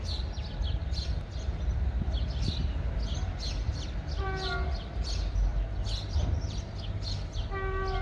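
Horn of the approaching locomotive E 1403 sounding twice, a short blast about four and a half seconds in and a longer one starting near the end, over birds chirping repeatedly and a steady low rumble.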